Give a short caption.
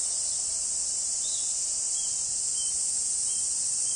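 Steady high-pitched drone of summer insects.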